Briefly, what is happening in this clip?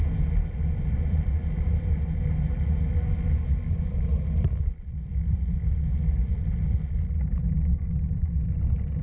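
Steady low rumble of wind buffeting the microphone and tyre noise while riding along a paved bike path.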